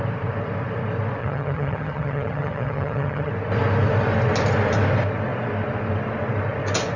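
Steady hum of commercial kitchen ventilation, with a louder rush of noise for about a second and a half past the middle and a single light clink near the end.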